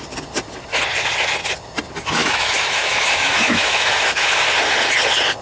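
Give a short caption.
Manual coffee grinder grinding coffee beans: a dense crunching in two spells.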